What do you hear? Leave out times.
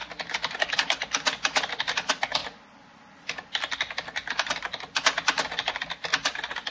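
Fast typing on an external computer keyboard: quick runs of keystroke clicks broken by brief pauses.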